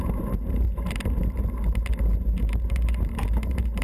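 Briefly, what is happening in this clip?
Wind buffeting the microphone of a bike-mounted action camera, together with the rumble and rattle of a mountain bike's tyres and frame over a dirt singletrack trail: a loud, steady low rumble with scattered small knocks.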